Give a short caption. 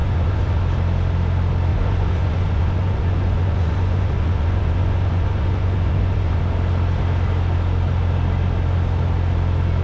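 Steady low rumble of a motor vehicle running at an even speed.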